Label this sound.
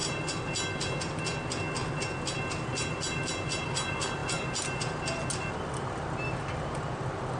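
crossing bell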